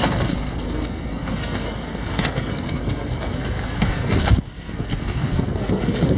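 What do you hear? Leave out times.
Wind buffeting the microphone on a boat at sea, over water washing against the hull.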